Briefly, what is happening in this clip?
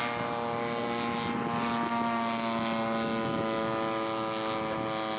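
Engine and propeller of a small fixed-wing UAV flying overhead, a steady buzzing note made of several pitches together.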